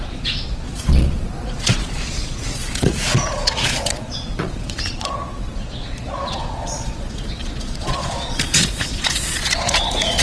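Handling sounds of opening a wrapped block of bar soap: tape and plastic wrapping rustling as they are pulled off, and a knife working into the soap, with scattered sharp clicks and taps, the loudest about three seconds in.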